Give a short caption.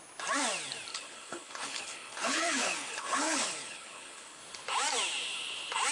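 Two tiny electric motors with small plastic propellers, run from a toy-car RC receiver, whining in about five short bursts as the transmitter is worked. Each burst rises in pitch as the motor spins up and falls as it coasts down, and the last one fades out slowly. Faint clicks come between the bursts.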